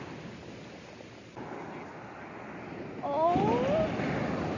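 Surf washing up the beach close to the microphone, then a big wave breaking about three and a half seconds in, the loudest moment. A short rising cry is heard just as it breaks.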